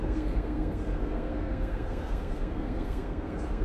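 Scania K230UB city bus under way, heard from inside the cabin: its five-cylinder diesel engine and drivetrain running with road noise as a steady low rumble, with a few faint steady tones above it.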